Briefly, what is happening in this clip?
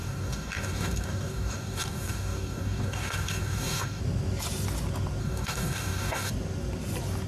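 CD jewel cases and a glossy photo booklet handled by hand: scattered paper rustles and light plastic clicks.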